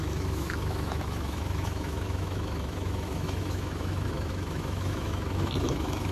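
SUV engine idling steadily, a low even hum, with a few faint clicks over it.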